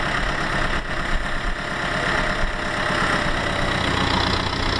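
Kubota M6040SU tractor's four-cylinder diesel engine running steadily.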